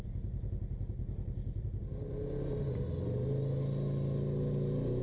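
Polaris RZR side-by-side's engine running with an uneven, pulsing rumble, then rising about halfway through to a louder, steady drone as the machine is brought up to a rock ledge on its winch line.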